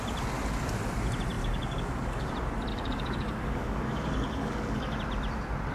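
Street ambience: a steady low rumble of traffic, with a bird calling over it in quick runs of short, high chirps, a run about every second.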